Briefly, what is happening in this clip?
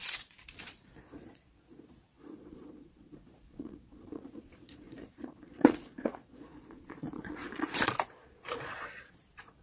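A cardboard product box being cut open with scissors and its packaging torn and crinkled.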